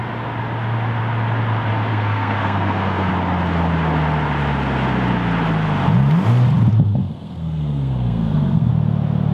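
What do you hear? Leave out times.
2018 Subaru WRX's turbocharged flat-four through a Greddy GPP RS cat-back exhaust, accelerating up through the gears. Its pitch climbs and drops with each shift, and it grows louder as the car comes closer.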